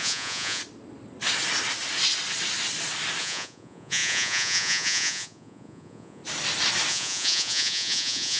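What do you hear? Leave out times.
Compressed-air blow gun hissing in repeated bursts with short pauses between, blowing carburetor cleaner out of a small-engine carburetor to dry it.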